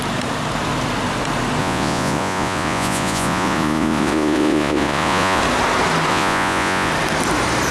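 Cars driving past close by, engines running over road noise; about three and a half to four and a half seconds in, one engine revs up, rising in pitch, the loudest moment.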